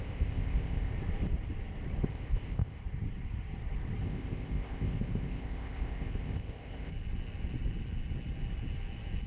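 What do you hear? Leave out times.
Wind buffeting the microphone of a camera on a road bike being ridden at speed, a steady low rush with road and tyre noise.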